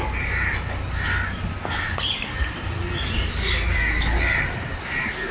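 Birds calling again and again in short calls, over a steady low rumble.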